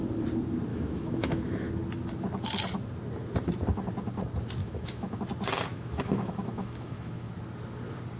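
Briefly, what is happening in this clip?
Handling noises of a diecast scale model truck: scattered sharp clicks and small knocks as it is turned over and its parts are moved by hand, over a faint steady hum.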